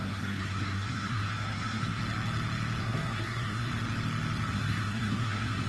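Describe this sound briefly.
Cockshutt 50 tractor's engine running steadily under load as it pulls the sled, a loud even engine note with a fast, regular pulse.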